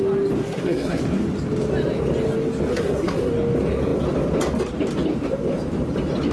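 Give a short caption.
Kintetsu limited express train heard from inside the car as it pulls away, running with a steady rumble.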